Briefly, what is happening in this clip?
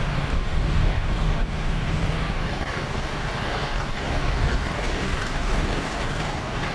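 Road traffic and vehicle engines running at the roadside, with a low steady engine hum that comes and goes, under indistinct voices.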